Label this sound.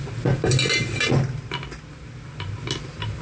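power drill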